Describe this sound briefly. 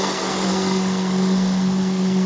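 The Yamaha 110 hp four-stroke engine of a jet-drive RIB runs at speed past and around the listener, a steady drone over the rush of the hull and jet spray on the water.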